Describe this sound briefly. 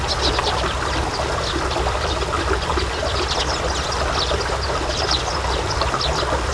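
Rice paddy water trickling and pouring steadily as it runs through a paddy drain, with short high-pitched ticks scattered throughout and a steady low rumble beneath.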